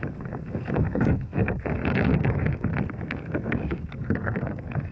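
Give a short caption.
Water sloshing and churning in a bag around a waterproof camera as the bag is swung and thrown, picked up by the camera's own microphone.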